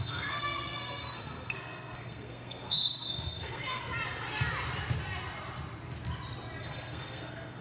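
Volleyballs thudding on a hardwood gym floor and being hit, with sneaker squeaks, echoing in a large gym. A brief high-pitched squeal about two and a half seconds in is the loudest sound.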